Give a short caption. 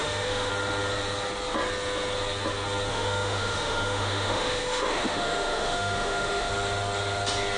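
Corded electric hair clippers buzzing steadily as they trim short hair, with occasional light clicks.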